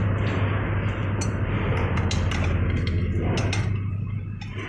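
Small irregular metallic clicks and taps as bolts and a hex key are handled against a chrome steel ring, over a steady low hum.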